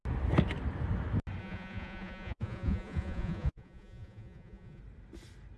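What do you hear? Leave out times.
Low rumbling noise of a phone recording inside a car cabin, broken by several sudden dropouts.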